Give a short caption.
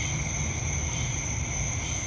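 Night chorus of crickets and other insects.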